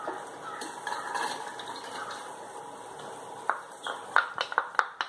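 Chopped onions being scraped out of a bowl into an aluminium pressure cooker with a wooden spatula, ending in a quick run of sharp knocks of the spatula against the bowl and pot rim in the last two seconds. A steady low hiss runs underneath.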